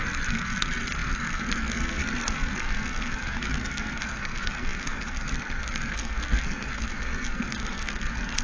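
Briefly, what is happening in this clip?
Steady hiss of bicycle tyres rolling on a rain-soaked road, with wind rumbling on the camera and small ticks of raindrops hitting the housing.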